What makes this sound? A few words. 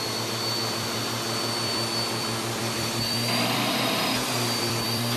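vacuum cleaner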